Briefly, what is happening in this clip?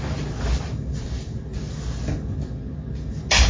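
Scattered light clicks and taps of plastic dice and a marker being handled over a paper game sheet on a table.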